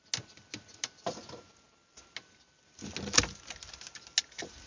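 Scattered sharp clicks and knocks, with a louder knock and rustle a little over three seconds in, over a faint thin steady high tone.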